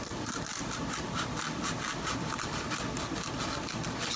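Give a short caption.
Small knife blade sawing and scraping through layered foam.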